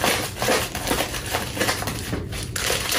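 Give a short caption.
Plastic bag crinkling faintly in irregular crackles as it is twisted tight around a packed mass of crushed chips.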